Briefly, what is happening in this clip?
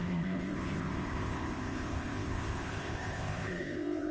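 A racing kart's high-revving two-stroke engine under hard use through a lap, its whine climbing along the straights and falling as it slows for corners.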